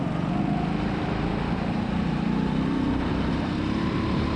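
Go-kart engine running at speed, heard up close from the kart itself, its pitch climbing slightly in the second half as the kart speeds up.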